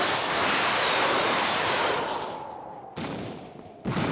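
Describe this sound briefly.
Congreve rockets fired in a salvo.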